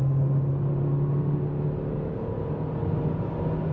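Chery Tiggo 7 Pro SUV accelerating hard in sport mode from about 100 km/h toward 140 km/h, heard inside the cabin: a steady engine drone climbing slowly in pitch over tyre and wind noise.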